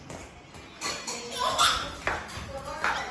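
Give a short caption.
A small child's high, excited wordless shouts and squeals, with a few sharp knocks of a toy ball on a tiled floor.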